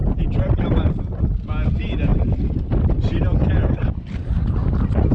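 Strong wind buffeting the microphone: a heavy, constant rumble that rises and falls with the gusts.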